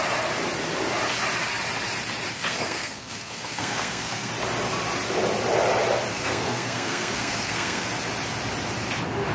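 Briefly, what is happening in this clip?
Pressure-washer spray hitting a semi truck's cab, a steady rush of water.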